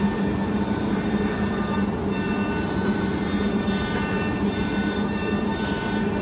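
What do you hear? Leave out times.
Holztek HT-R1M CNC nesting router spindle running at high speed while its bit cuts grooves into a board panel: a steady high whine over the noise of the cut.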